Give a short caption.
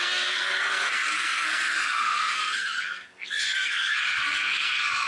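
Cars drifting: engines revving up and down under loud, wavering tyre squeal as the cars slide through corners.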